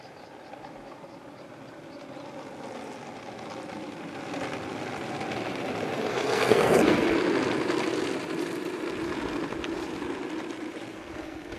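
Skateboard wheels rolling on an asphalt road, a steady rumble that grows as the board approaches, is loudest as it passes close about six and a half seconds in, and fades as it rolls away.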